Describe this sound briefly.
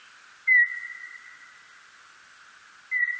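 Birdlike noctule bat calls.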